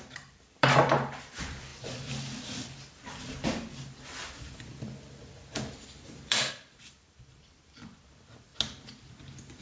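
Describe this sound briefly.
Irregular knocks and clicks of small steel pocket-knife parts and tools being handled and set down on a work board.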